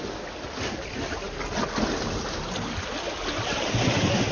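Wind buffeting the microphone over sea waves washing against rocks, a little louder near the end.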